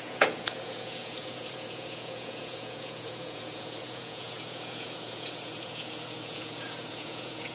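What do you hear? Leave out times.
Shrimp, peppers and onions sizzling steadily in a frying pan.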